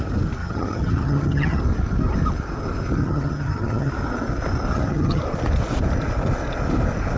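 Stone hand quern grinding wheat: the upper millstone is turned by its wooden handle over the lower stone, making a continuous low grinding rumble.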